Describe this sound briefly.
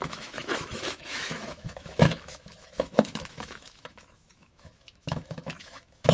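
Cardboard boxes and packaged cosmetics being handled: rustling with scattered knocks and taps as items are moved and set down, thinning out between the two busier stretches.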